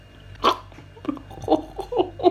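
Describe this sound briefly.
A woman's high, wavering whimper trails off.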